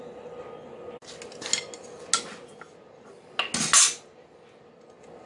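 Hard metal objects clinking and clattering: a few separate sharp knocks, then a louder, longer clatter about three and a half seconds in, over a faint steady hum.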